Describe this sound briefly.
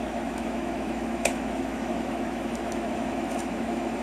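Steady mechanical hum of a fan-like machine running in the room, with a few light clicks as the phone's display and frame are handled.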